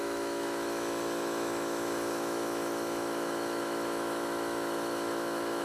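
Yong Heng high-pressure air compressor running steadily under load, a continuous hum made of many even tones. It is building line pressure past 2,000 PSI on the way to 2,500, with the tank not yet opened.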